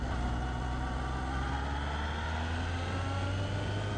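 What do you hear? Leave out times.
Vehicle engine and road noise heard from a camera mounted outside the vehicle.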